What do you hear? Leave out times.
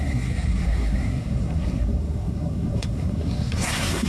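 Steady low hum and rumble of a small boat motor, most likely an electric trolling motor holding the boat while fishing.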